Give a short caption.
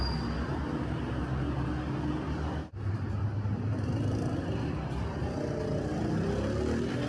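City street traffic: car engines running and vehicles passing steadily.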